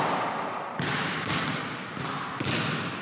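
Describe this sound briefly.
Basketball bouncing on a hardwood gym floor.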